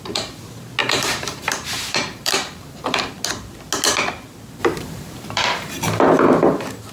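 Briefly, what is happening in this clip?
Sheet-metal blade guard and its bracket being handled and worked loose on a wooden workbench: scattered knocks, clunks, rubs and light metal clinks.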